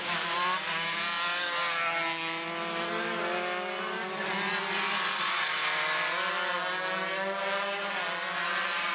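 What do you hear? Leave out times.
Several 125 cc underbone racing motorcycles at full throttle. Their overlapping engine notes climb in pitch and drop again and again as they pass, shift gear and come off the throttle for corners.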